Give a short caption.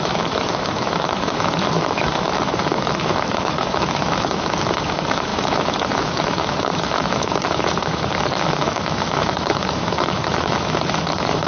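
Steady rain falling, a dense patter of drops with individual close drops ticking now and then.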